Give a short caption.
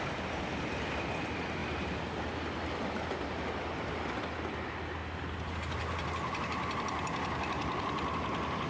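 Miniature ride-on live-steam trains rolling past: a steady rumble of wheels on rail.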